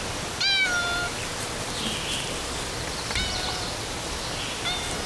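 A domestic cat meowing for food: one drawn-out meow about half a second in, then two shorter, fainter ones later on.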